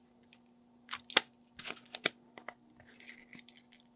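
Small plastic clicks and scrapes from a battery box's snap-on cover being pushed at and not latching, with one sharp click about a second and a half in the loudest.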